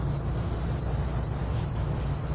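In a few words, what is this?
cricket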